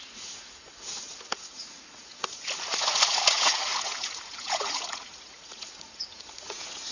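Water splashing at the surface among lily pads, loudest for a second or two about three seconds in, with a shorter splash near five seconds.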